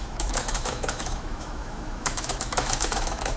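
Typing on a computer keyboard: a run of quick keystrokes, a pause of about a second near the middle, then more keystrokes.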